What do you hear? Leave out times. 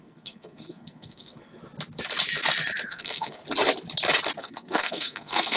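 Foil trading-card pack wrappers crinkling and tearing as packs of Topps Finest baseball cards are opened by hand.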